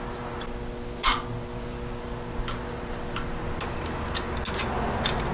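Sharp, irregular metal clicks and taps of a wrench working on engine fittings, with one loud click about a second in.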